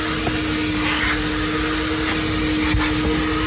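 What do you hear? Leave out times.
Car wash vacuum running with a steady hum and hiss as its nozzle is worked over truck floor carpet.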